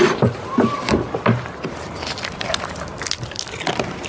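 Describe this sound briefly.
Goats nosing and nibbling food scraps off a wooden tabletop right at the microphone: a string of sharp knocks and taps.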